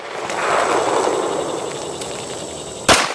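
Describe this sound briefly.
A shot-timer beep.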